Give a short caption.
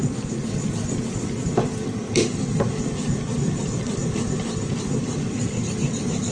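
CPM 3V steel hunting knife blade rubbing back and forth on a wet natural Japanese finishing stone (Kyoto Shohonzan awase toishi) worked up with Botan nagura slurry: a steady wet scraping, with a few sharp clicks.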